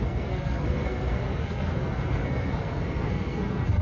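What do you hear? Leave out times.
A New York City subway (6) train on elevated steel track rumbling steadily as it pulls away, with a faint high whine over the rumble.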